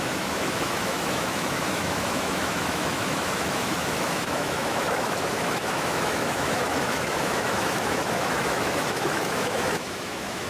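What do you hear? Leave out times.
A rocky mountain stream rushing over rapids, a steady full rush of water.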